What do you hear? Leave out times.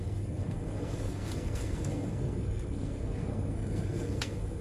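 Leaves and branches rustling, with a few sharp crackles of twigs, as someone pushes through dense brush, over a steady low rumble.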